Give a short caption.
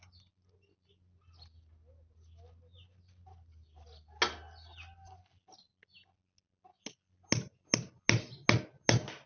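A hatchet knocking a knife blade into a wooden block screwed onto a cow's hoof, to split the block away.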